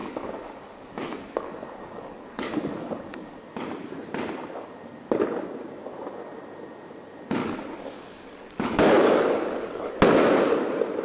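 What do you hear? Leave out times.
Fireworks display: aerial shells bursting in a run of sharp bangs, each trailing off in a long echo, with lighter pops and crackle between.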